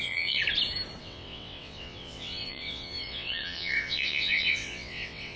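Birds chirping and singing: a quick run of repeated notes at the start, quieter in the middle, then busy chirping again around three and a half seconds in.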